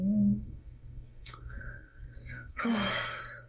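A person's short hummed 'mm', a single sharp click about one and a half seconds in, then a long breathy sigh near the end.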